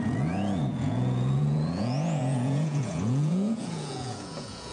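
Nissan off-road 4x4's engine revving up and down repeatedly in several quick blips as the driver works the throttle to climb a steep muddy bank. A thin high whistle climbs steadily in pitch through the first part and falls away near the end.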